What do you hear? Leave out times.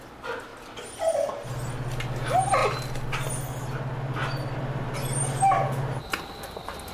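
A dog whining and whimpering in several short cries.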